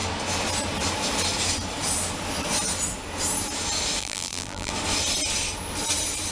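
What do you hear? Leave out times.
Train running through a station, its wheels squealing against the rails with a rapid, irregular clatter of wheels over rail joints.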